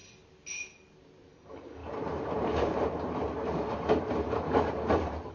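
LG front-loading washing machine tumbling a load in plenty of water: after a short click about half a second in, the drum turns for about four seconds with water and laundry sloshing and splashing, then stops.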